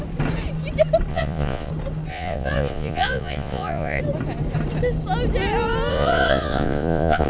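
Rocky Top Mountain Coaster sled running down its metal rail track: a loud rumble of wheels and rushing air, with a steady low hum through the first half. The two riders laugh and shriek over it, with a long wavering high cry about five and a half seconds in.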